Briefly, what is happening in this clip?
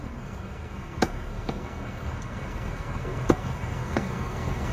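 Cleaver chopping a rohu fish into pieces on a wooden log block.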